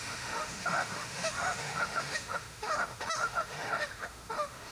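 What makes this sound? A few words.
goose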